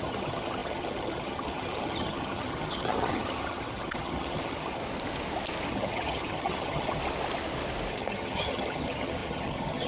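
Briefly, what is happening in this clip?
Steady wash of rain and flowing river water, with a handful of sharp ticks scattered through it.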